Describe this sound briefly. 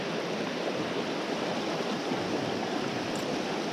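Shallow, fast mountain stream rushing over rocks in a riffle, a steady rush of water.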